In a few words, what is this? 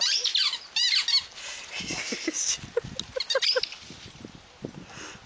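squeaky toy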